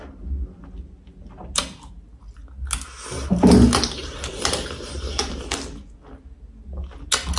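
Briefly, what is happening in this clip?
Close-miked eating of braised crab and boiled snails: chewing.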